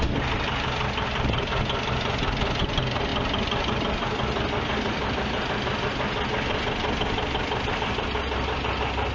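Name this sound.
tractor engine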